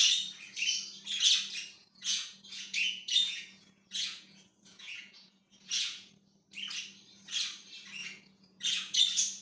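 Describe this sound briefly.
A flock of budgerigars (budgies) chirping and chattering in quick, overlapping calls that keep coming with only brief gaps. A faint steady low hum runs underneath.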